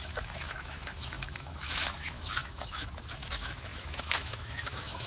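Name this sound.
monkey eating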